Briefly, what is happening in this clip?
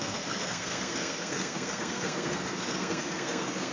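Model trains running on metal track.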